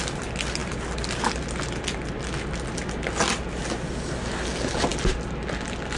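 Clear plastic sleeve crinkling and rustling as a plastic-wrapped rolled diamond-painting canvas tube is handled and pulled from its cardboard box, with a single sharp knock about five seconds in as the tube is set down on the board.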